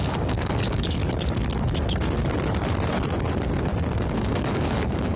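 Blizzard wind buffeting the microphone in a steady rush with heavy low rumble, over the engine of a Ford F250 pickup running as it spins donuts in snow.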